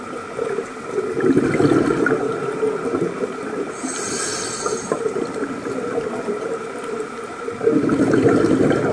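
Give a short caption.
Scuba regulator breathing heard underwater.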